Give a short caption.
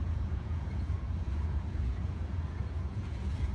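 Freight train of oil tank cars rolling past close by.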